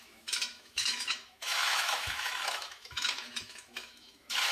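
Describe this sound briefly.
Green peas being scooped by hand from a plastic container and scattered onto noodles in a casserole dish: rustling in two stretches, with scattered small clicks as peas drop onto the dish.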